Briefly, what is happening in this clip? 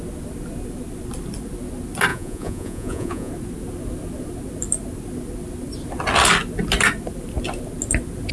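Scattered clicks of a computer mouse and keyboard: a few sharp single clicks.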